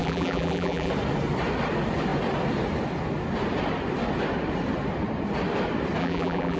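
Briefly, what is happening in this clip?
Tobu 50050 series electric train departing from an underground platform: steady running noise as the cars slide past.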